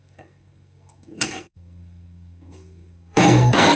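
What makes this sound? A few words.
power hammer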